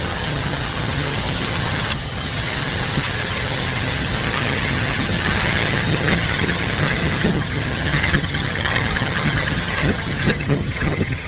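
Engine of a small fishing boat running steadily at low speed as it motors past, with water washing from its hull. Wind buffets the microphone in irregular gusts, more so in the second half.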